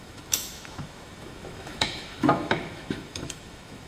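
A string of sharp clicks and knocks from hand work on hose clamps on the hydraulic lines of a Kubota U17-3 mini excavator: one about half a second in, then a quick cluster from about two to three and a half seconds in.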